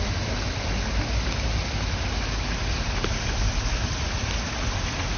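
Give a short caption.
Water from the Ross Fountain's spouts splashing steadily into its stone basin.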